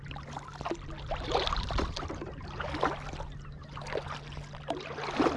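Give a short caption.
Kayak paddle strokes in a steady rhythm: the blades dipping and pulling through the water.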